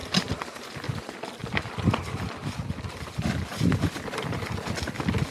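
Mountain bike riding down a loose, rocky trail: tyres crunching over stones, with frequent irregular knocks and rattles from the bike as it bounces over the rocks.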